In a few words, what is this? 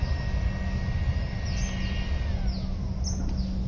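helmet fan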